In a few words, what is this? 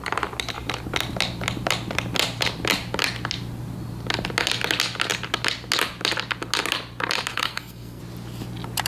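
spoon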